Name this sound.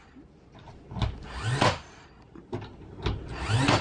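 nail gun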